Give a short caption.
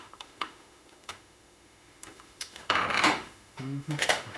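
A flathead screwdriver prying at the seam of a plastic remote control case: scattered clicks and scrapes.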